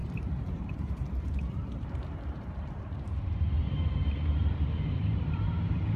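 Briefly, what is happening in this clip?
Outdoor ambience just after rain.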